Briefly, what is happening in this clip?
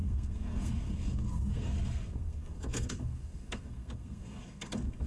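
Hands fitting a Jeep TJ's plastic center console: low rumbling knocks and scuffs of plastic being pushed and shifted.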